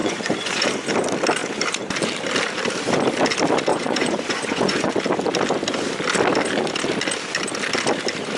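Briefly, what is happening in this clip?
Choppy water slapping and splashing against the hull of a small inflatable boat, with rapid clicks and rattles from its aluminium tube frame.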